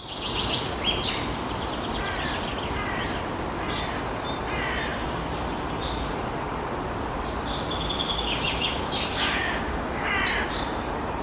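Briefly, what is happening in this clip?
Outdoor ambience.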